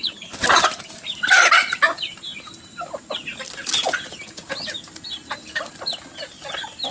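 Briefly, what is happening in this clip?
A flock of desi (country) chickens clucking as they forage, short calls overlapping all through, with a few louder calls standing out now and then.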